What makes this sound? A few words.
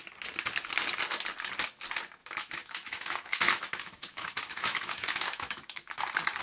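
plastic bag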